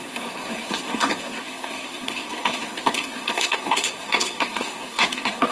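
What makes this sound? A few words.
plastic conduit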